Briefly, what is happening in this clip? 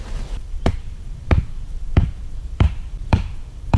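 Wooden posts being pounded into the ground.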